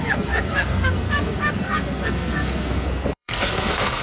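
Gulls giving a quick run of short, arched calls over steady wind on the microphone. The calls fade within about two seconds, and after a sudden cut comes the crackle of a paper bag being rummaged.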